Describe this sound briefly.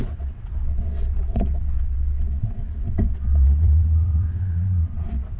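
Low rumble with a few sharp knocks.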